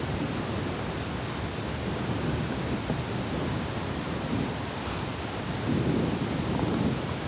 With a group of bird watchers at nightfall, waiting for the eagle owl to hoot.